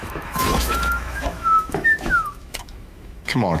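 A person whistling a few short notes that slide up and down in pitch, with a few faint knocks in between.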